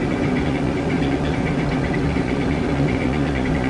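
Steady low hum with a faint hiss, the background noise of a small room, unchanging throughout.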